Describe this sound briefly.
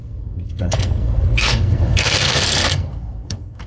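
TEENO 48V brushless cordless impact wrench running a lug nut onto a car wheel in short trigger pulls.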